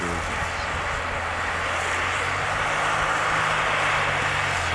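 Mitsubishi Pajero SUV's engine running steadily as it drives through wet snow and slush, over a steady hiss; the engine note drops about four and a half seconds in.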